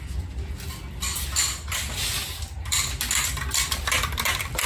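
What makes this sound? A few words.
spray can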